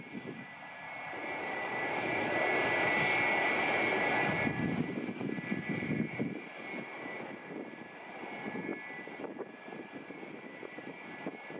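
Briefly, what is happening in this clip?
McDonnell Douglas MD-83's two tail-mounted Pratt & Whitney JT8D-219 turbofans running at taxi power.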